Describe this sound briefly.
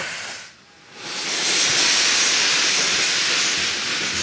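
AD60-class Beyer-Garratt steam locomotive 6029 venting steam from its cylinder drain cocks.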